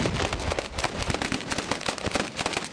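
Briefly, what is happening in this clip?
A batteria alla bolognese, a long chain of firecrackers strung on wires between poles, going off in a dense, unbroken crackle of rapid bangs.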